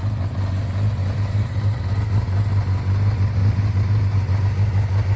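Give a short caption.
Kawasaki GPz600R's liquid-cooled inline-four idling steadily through an aftermarket Yoshimura muffler.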